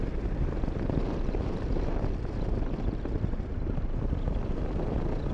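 Motorcycle running along at road speed, heard from the rider's seat: a steady rush of engine and wind noise with no change in pace.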